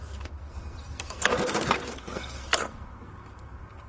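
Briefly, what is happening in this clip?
Briggs & Stratton engine on a 1995 Powr Kraft self-propelled push mower: a couple of tugs on the pull-cord starter.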